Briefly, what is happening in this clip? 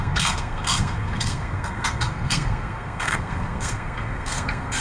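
A hand tool tightening a fastener on a dirt bike's skid plate mounting.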